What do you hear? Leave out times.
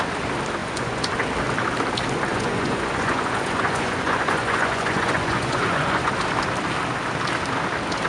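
Steady rain falling during a thunderstorm, with a constant hiss and many separate drops ticking close by.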